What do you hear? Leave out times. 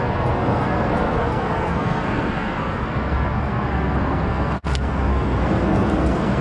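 Steady rumble of road traffic on the highway overpasses overhead.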